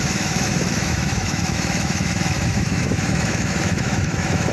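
Motorcycle engine running steadily on the move, with wind buffeting the microphone.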